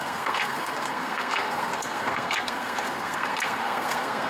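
Scattered sharp clicks and light metallic knocks, about eight of them at uneven intervals, over a steady hiss, from a car jack and tools being handled.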